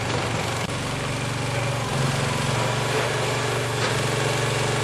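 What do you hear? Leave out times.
Engine of a home-built mini skid steer loader running steadily under way.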